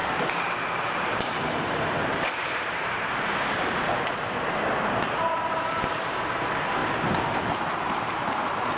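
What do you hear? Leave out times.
Ice hockey play in a rink: a steady wash of skates scraping and carving the ice.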